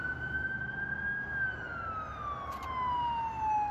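Police siren wailing: the pitch holds high, slides slowly down over a couple of seconds, then climbs quickly again at the end.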